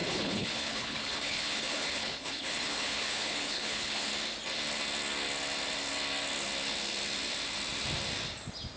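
Wind buffeting the microphone for about a second, then a small motor running steadily with a hiss, which drops away about eight and a half seconds in.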